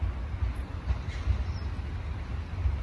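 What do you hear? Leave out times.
JR East E233-5000 series electric train creeping slowly into the platform to couple up with another set, a continuous low rumble.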